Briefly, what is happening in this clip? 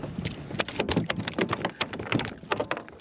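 A freshly caught fish thrashing against a kayak and the angler's gear.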